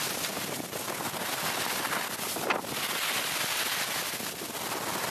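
Skis sliding over packed snow with wind buffeting the microphone, a steady rushing hiss, with one brief sharper sound about halfway through.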